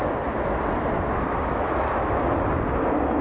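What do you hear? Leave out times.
Steady, loud rumbling noise: strong wind buffeting the microphone, mixed with the distant jet engines of Airbus A321 airliners moving on the runway.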